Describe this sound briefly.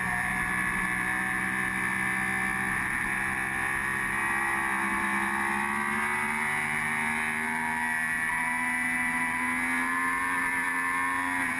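Sport motorcycle engine at high revs heard from onboard, with wind rush.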